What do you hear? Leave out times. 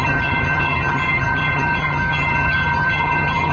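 Railroad grade-crossing warning bells ringing steadily while the crossing is activated and its gates are down, with a constant low rumble underneath.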